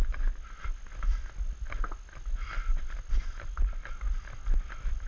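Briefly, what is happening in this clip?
Trail runner's footfalls jolting a body-mounted action camera.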